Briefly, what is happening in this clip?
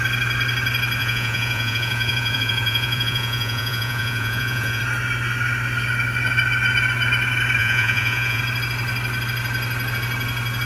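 HO-scale model diesel locomotive running with a train of freight cars: a steady motor whine that drifts slightly in pitch and loudness.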